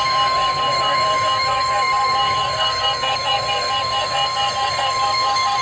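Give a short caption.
Midland NOAA weather alert radio sounding its alarm.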